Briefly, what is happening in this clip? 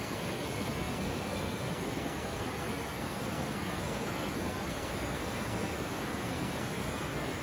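Floodwater of a swollen mountain creek rushing through rapids.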